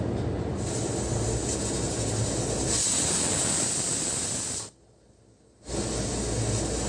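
Pressure cooker on a gas burner hissing steadily as steam escapes at the weight valve. About two and a half seconds in it blows a loud whistle of venting steam lasting about two seconds, the sign that it has come up to full pressure. The sound cuts off suddenly for about a second, then the steady hiss returns.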